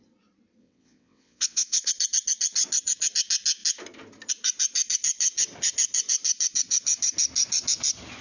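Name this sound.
budgerigar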